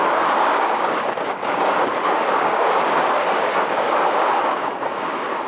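Wind buffeting the microphone: a steady rushing noise that drops a little about four and a half seconds in.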